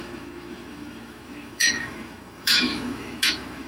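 A metal utensil clinks sharply against a stainless steel stockpot three times in the second half, each clink ringing briefly, as tea bags are lifted out of the brewed tea. Between the clinks it is near silent.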